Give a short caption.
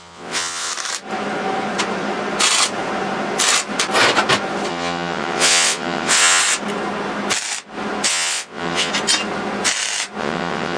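Hand wire brush scrubbing flux-core welds on steel, cleaning off slag and spatter. The sound is broken up by cuts.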